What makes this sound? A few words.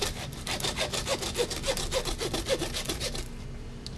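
bone saw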